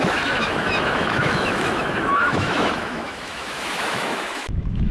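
A wash of surf-like noise with a few short honking bird calls. About four and a half seconds in it cuts off abruptly, leaving only a low rumble.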